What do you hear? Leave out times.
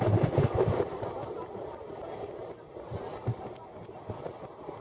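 Running noise of a moving express passenger train, heard through an open coach window.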